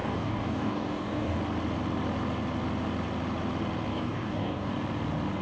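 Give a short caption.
Aerolite 103 ultralight's engine idling steadily with its pusher propeller turning, heard up close.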